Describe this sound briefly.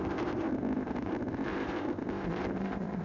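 Dirt bike engine revving under way, its pitch climbing and falling again and again.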